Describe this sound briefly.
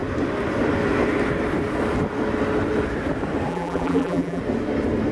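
Vintage 1904 ASEA-built SSB A2 tram running along street rails: a steady hum and wheel-on-rail rumble, with three sharp clicks spread through it.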